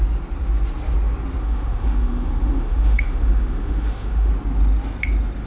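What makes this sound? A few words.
touchscreen tap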